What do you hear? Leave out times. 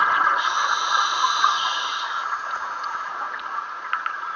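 Scuba diver breathing through a regulator underwater: a short hiss of each inhalation.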